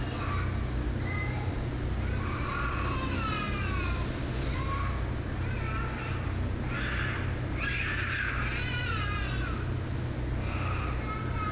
臺灣大學綜合體育館, Taipei City, Taiwan - In the stadium entrance
In the stadium entrance, Sitting on ladder, Noise Generator, TV signal broadcast truck